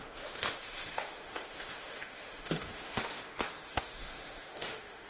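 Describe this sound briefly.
A trading-card box being handled and a foil-wrapped card pack rustled and crinkled, in short irregular crackles.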